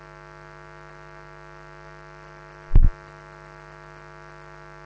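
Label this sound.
electrical hum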